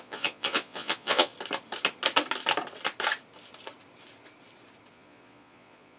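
A deck of tarot cards shuffled by hand: a quick, uneven run of card slaps and clicks for about three and a half seconds, then it stops.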